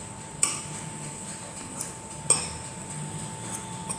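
Fork drawn through mashed potato in a ceramic baking dish, its metal tines clicking against the dish a few times, the sharpest click about two and a half seconds in.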